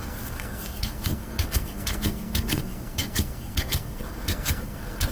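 Hands handling a 1966 Dodge A100's single-pot brake master cylinder, the piston pressed in its bore: irregular small clicks and scrapes of metal parts, over a faint steady hum.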